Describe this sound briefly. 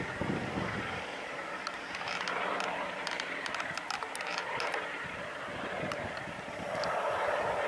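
Airbus EC120B Colibri helicopter flying overhead after take-off.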